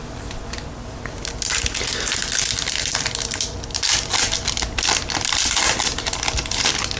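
Foil wrapper of a 2020 Topps Baseball Update Series pack being torn open and crinkled by hand. The crackling starts about one and a half seconds in and is loudest around three and a half to five and a half seconds in.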